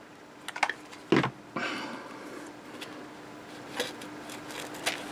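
Handling sounds while fitting a hot-glued card doorway piece: a sharp knock about a second in as the hot glue gun is set down on the cutting mat, then a short rustle and a few light taps as the piece is pressed onto the foam and MDF base.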